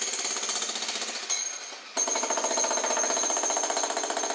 Jack Hammer3
a Jackhammer at work outside my home. pt. 3